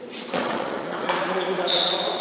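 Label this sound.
table tennis ball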